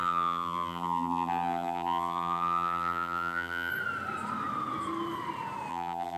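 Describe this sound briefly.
Sirens of several FDNY emergency vehicles wailing together, overlapping, each slowly rising and falling, with shorter rising tones lower down.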